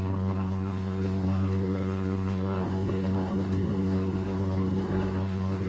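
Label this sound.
boat engine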